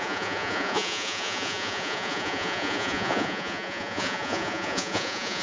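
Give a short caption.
Automatic wooden spoon hot pressing machine (ASP-300A) and its metal conveyor running: a steady mechanical din broken by frequent, irregular clicks and knocks as the wooden spoons are handled and carried along.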